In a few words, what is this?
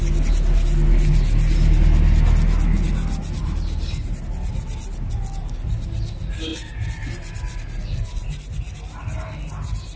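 toothbrush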